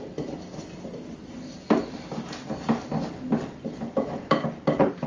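Wooden spoon scraping and knocking against a glass mixing bowl while a thick, sticky dough is stirred, in irregular strokes that come more often from about two seconds in.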